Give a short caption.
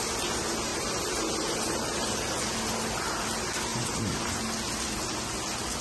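Steady rain falling on trees and a wet cobbled street, an even hiss that holds at the same level throughout.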